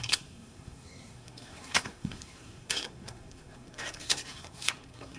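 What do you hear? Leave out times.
Hotel room door and lever handle being worked on the way in: a series of sharp clicks and knocks from the latch, handle and door.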